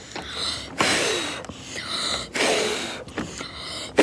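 A person breathing hard close to the microphone: a run of audible breaths, each starting sharply and fading, about one every second.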